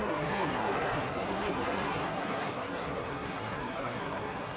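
Twin-engine jet airliner passing low overhead with its landing gear down on approach: a steady, broad rumble of jet-engine noise that slowly fades.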